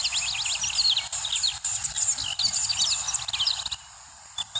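Ambience of many small birds chirping and twittering rapidly over a steady high hiss. Both drop out briefly about four seconds in, then the chirping resumes.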